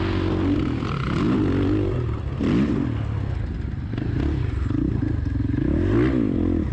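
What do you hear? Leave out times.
Husqvarna FE501's big single-cylinder four-stroke engine revving up and down repeatedly as the bike is ridden hard around a dirt motocross track, with clatter and knocks from the rough ground.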